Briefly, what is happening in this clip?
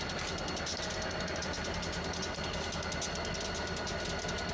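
Freight train rolling slowly past behind a pair of EMD GP35 diesel locomotives. The car wheels click rapidly and evenly over the rail joints over the steady drone of the diesels.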